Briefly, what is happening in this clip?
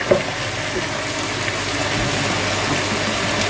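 Food sizzling steadily in a frying pan.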